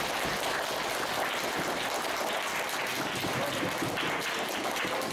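Loud applause from an audience of children, starting sharply a moment in and holding steady as a dense crackle of many hands clapping.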